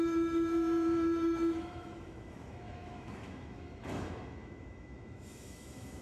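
Berlin U-Bahn train's horn sounding once, a single steady tone held for about two and a half seconds. A short burst of noise follows about four seconds in.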